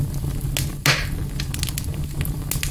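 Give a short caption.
Wood campfire burning: frequent small crackles of the logs over a low, steady rumble.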